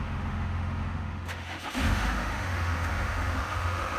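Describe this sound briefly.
Cummins 5.9 L diesel truck engine idling steadily.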